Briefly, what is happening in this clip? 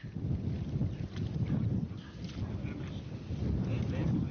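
Wind buffeting the microphone in a loud, uneven low rumble, over water splashing as a net full of fish is hauled against the side of a boat. Faint voices call now and then.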